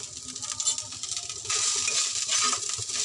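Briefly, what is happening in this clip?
Pasta and vegetables sizzling in a non-stick frying pan while a metal spatula stirs through them, scraping and clicking against the pan.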